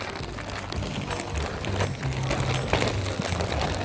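Clear plastic wrap and disposable plastic gloves crinkling and rustling as raw chicken breasts are rubbed with a spice coating by hand, a continuous run of small crackles.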